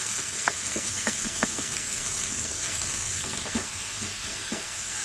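Chopped vegetables sizzling in hot oil in a nonstick pan over a high flame, stirred with a wooden spatula. The steady sizzle is broken by scattered taps and scrapes of the spatula against the pan.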